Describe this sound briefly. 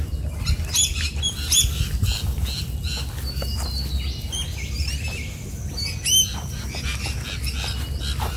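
Small birds chirping.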